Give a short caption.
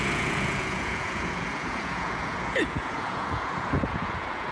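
Diesel engine of a MAN fire engine running as it pulls out of the station bay and drives away.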